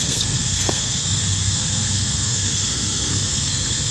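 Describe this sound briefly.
Steady outdoor background hiss, strongest and high-pitched, over a low rumble.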